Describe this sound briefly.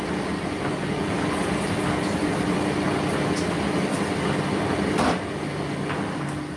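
Indesit IDC8T3 condenser tumble dryer running mid-cycle.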